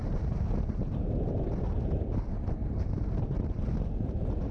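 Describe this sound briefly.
Steady wind buffeting the microphone on a moving Indian Chief Bobber motorcycle, with the bike's engine and road noise underneath.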